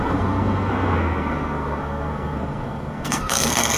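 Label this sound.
welder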